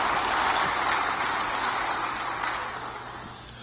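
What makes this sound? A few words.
applause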